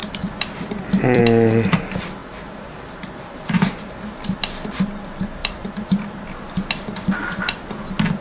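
Irregular clicks of a computer mouse and keyboard being worked, a dozen or so spread over the stretch. About a second in, a brief hummed voice sound.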